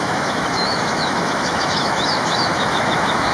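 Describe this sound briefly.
Many small songbirds chirping and singing, short high calls and quick sweeps one after another, over a steady background hiss.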